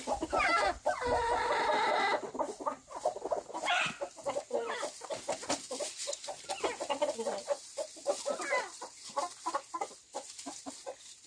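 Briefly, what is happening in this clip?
Flock of chickens clucking and calling in short overlapping calls.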